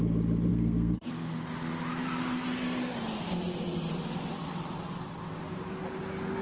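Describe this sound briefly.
McLaren MP4-12C twin-turbo V8 idling steadily up close.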